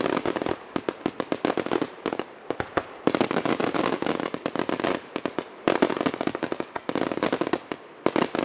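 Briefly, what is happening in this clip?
Fireworks display: aerial shells bursting in a continuous barrage, dozens of sharp bangs at an uneven pace, many falling in quick clusters, over a constant rumbling haze.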